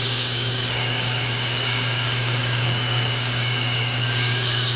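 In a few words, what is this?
rotary tool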